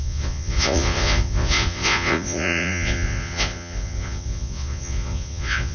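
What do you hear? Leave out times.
Scattered sharp metallic clicks and light scrapes of a bolt being fitted by hand into the lower front shock-absorber mount of a Chevy Astro van.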